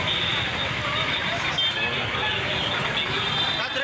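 Steady, loud noise of a crowded street market: many people talking at once, with road traffic mixed in.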